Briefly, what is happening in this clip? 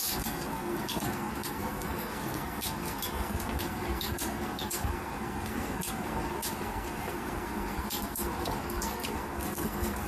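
Close-up eating sounds: wet chewing with lip-smacks and frequent sharp mouth clicks, and fingers working rice on a steel plate, over a faint steady hum.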